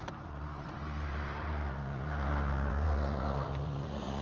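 A road vehicle passing: a steady low engine hum, with engine and tyre noise swelling to a peak about three seconds in, then easing off.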